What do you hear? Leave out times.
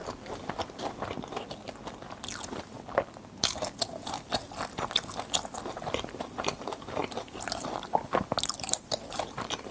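Close-miked crunching and chewing of a crisp fried churro, with dense, rapid crackles of the crust breaking between the teeth.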